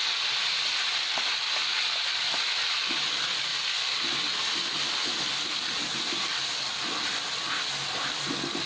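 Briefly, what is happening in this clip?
Ground chili-and-spice paste sizzling loudly in hot oil in a wok, a steady hiss as the paste is sautéed until cooked, with light scrapes of a plastic spatula stirring it now and then.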